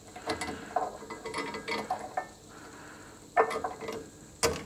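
Small metal clicks and clinks as a bolt is fitted by hand through the rose joint of an adjustable sway bar link, with two sharper clicks near the end.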